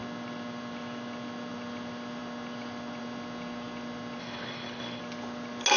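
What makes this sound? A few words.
hum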